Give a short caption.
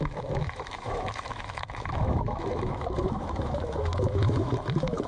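Muffled underwater water noise picked up by a camera beneath the surface, gurgling with low rumbles and a faint steady whine.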